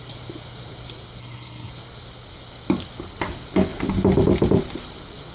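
Metal clicks and knocks from a small tool prying at the retaining C-clip on the back of a lock cylinder. A couple of sharp clicks come about two and a half seconds in, then a quick flurry of louder clicks and knocks for about a second.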